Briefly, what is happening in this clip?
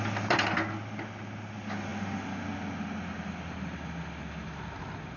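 Tata Hitachi crawler excavator's diesel engine running steadily with a deep hum as it digs and swings a bucket of wet mud, with a few sharp clanks.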